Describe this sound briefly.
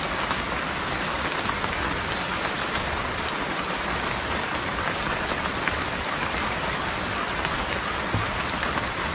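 Steady rain falling, an even patter that does not change.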